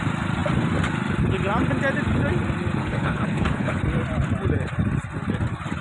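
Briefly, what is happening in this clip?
Motorcycle engine running as the bike is ridden along, heard from the pillion seat, with a heavy, fluctuating rumble of road and air noise.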